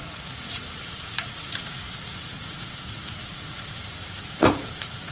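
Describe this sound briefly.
Sliced mushrooms sizzling steadily in a frying pan as they are stirred and tossed.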